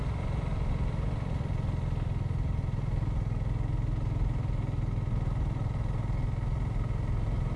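Motorcycle riding along at a steady pace, heard faintly as an even low rumble.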